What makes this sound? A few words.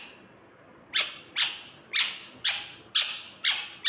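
parakeet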